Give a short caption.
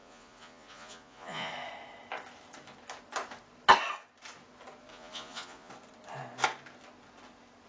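Clear plastic clamshell food container being handled and pried open: irregular crackles, clicks and snaps of the thin rigid plastic.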